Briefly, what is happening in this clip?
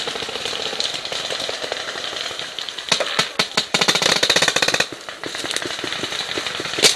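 Paintball markers firing in rapid bursts.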